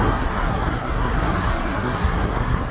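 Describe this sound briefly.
Wind from paraglider flight buffeting the camera microphone: a loud, steady rush of noise with a strong low rumble.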